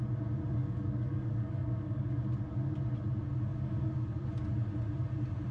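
Steady drone of an ATR's twin turboprop engines and propellers at takeoff power, with a low rumble, heard in the cockpit during the takeoff roll.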